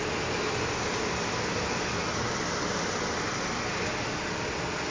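Chicken breast searing in a grill pan and buttered bread frying face-down on a griddle, sizzling in a steady, even hiss.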